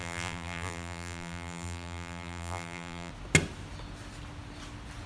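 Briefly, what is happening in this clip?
Handling noise from unboxing a GoPro Hero 7 Silver: scattered clicks, taps and rubbing as the cardboard box and the camera's plastic holder are slid apart and opened.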